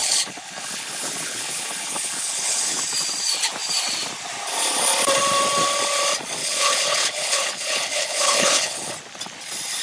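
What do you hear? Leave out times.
Wood lathe turning a blank of aged grapefruit wood while a gouge cuts it: a continuous scraping, hissing cut that swells and dips as the tool moves along the piece.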